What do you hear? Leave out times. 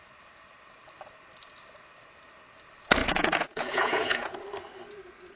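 Underwater ambience.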